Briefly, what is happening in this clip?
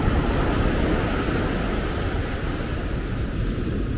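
Steady low rush of ocean surf mixed with wind buffeting the microphone, with no distinct events.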